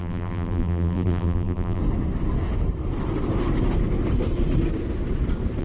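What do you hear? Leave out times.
A vintage tramcar passing close by on wet track: a steady low rumble.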